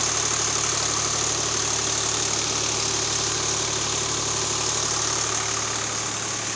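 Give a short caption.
Swaraj 735 FE tractor's diesel engine running steadily under load, driving a rice huller through the PTO shaft.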